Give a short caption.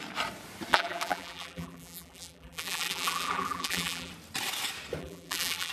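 Metal rake dragging through loose crushed-stone gravel in several scraping strokes, the stones clinking and rattling.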